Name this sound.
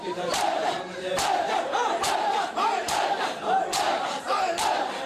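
chest beating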